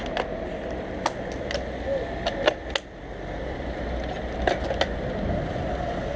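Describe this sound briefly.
Wind noise and road rumble on the microphone of a camera on a moving road bike.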